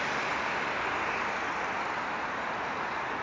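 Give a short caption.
Steady road traffic noise of cars passing on a city street.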